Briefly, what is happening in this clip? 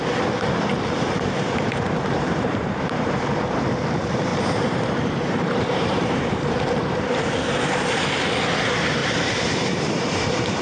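Wind rushing over the microphone and steady road hiss from riding a bicycle in the rain, with a faint steady hum underneath.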